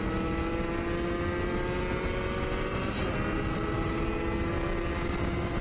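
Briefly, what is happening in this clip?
Kawasaki Ninja 150RR two-stroke single engine pulling away from a stop and revving up through the gears.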